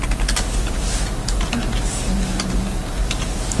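Typing on a computer keyboard: a quick run of key clicks in the first second, then a few scattered keystrokes.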